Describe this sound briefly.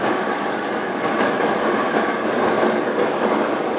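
STANKO 1M63 heavy engine lathe running, its headstock gearbox and drive giving a steady, dense mechanical rattle.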